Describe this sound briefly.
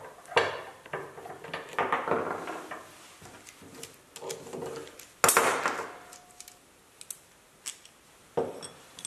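Ratchet wrench clicking in short, irregular strokes as it drives the stamp of a brake-line flaring tool to cold-form the flare on a brake line, with knocks of metal tools being handled.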